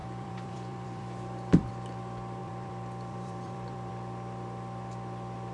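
Steady electrical hum with a few fixed tones, and a single sharp click about one and a half seconds in, with a few faint ticks.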